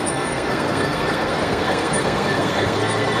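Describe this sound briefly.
Class 66 diesel-electric locomotive approaching, the drone of its two-stroke EMD V12 engine growing slowly louder as it nears. Faint high chirps, likely birds, sound over it.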